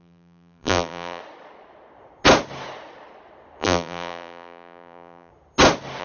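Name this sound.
pistol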